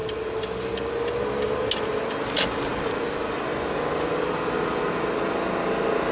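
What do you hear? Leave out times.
Car engine and road noise heard from inside the cabin.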